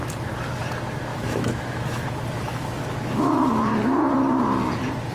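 A kitten's low, wavering yowl at a shared food bowl, about a second and a half long in two joined parts, starting a little past halfway: the sound of a kitten guarding its food from the others. A faint click comes early and a low steady hum runs underneath.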